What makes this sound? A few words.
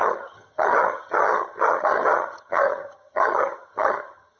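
dog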